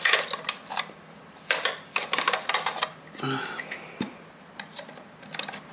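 Hard plastic clicks and taps from a handheld multimeter's case being handled and its battery compartment worked at by hand, in a few quick clusters.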